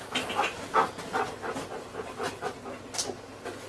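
A dog panting softly: a quick run of short breaths, about three a second, fading away near the end.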